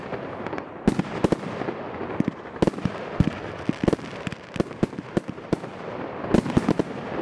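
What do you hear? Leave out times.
Fireworks display.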